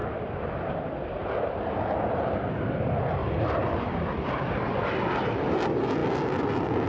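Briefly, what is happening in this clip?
Saab JAS 39 Gripen C fighter jets' RM12 turbofan engines roaring overhead as the pair flies a low display pass.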